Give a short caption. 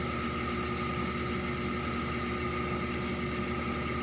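Electric oil centrifuge spinning at full speed (about 6,000 RPM), a steady whine with several held tones over a low hum. It is spinning old diesel fuel to throw out water and sediment.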